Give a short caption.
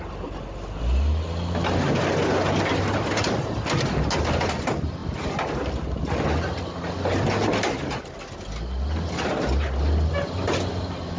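John Deere 544K wheel loader's diesel engine revving up and down as its bucket shoves a torn-apart box truck body into a car crusher, with repeated crunching, scraping and banging of bending sheet metal.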